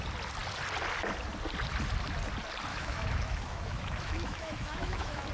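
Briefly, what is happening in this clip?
Outdoor lakeside ambience: a steady low, fluttering rumble with hiss, typical of wind on a camcorder microphone.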